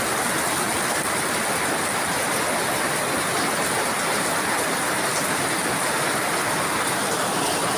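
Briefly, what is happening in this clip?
Heavy tropical rain pouring steadily on leaves and paving, a dense even hiss.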